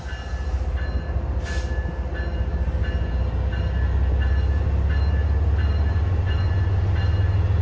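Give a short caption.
MBTA commuter train led by an MPI HSP46 diesel locomotive arriving past the platform.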